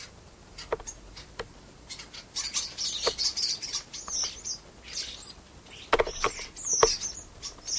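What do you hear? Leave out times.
European starlings calling with a run of high chirps and whistles in several stretches, broken by short sharp knocks and taps that are the loudest sounds, some in quick pairs.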